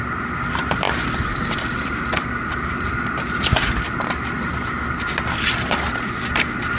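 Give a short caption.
Pages of a CD album's photobook being turned by hand.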